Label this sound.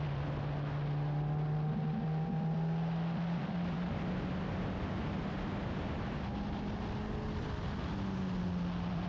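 race car engine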